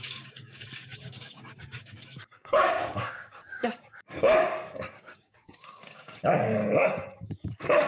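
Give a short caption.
Dogs barking at each other through kennel bars, a beagle and a Siberian husky.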